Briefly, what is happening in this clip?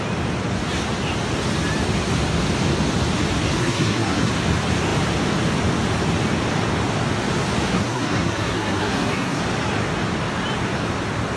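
Ocean surf breaking and washing up the beach: a steady, unbroken rush of waves.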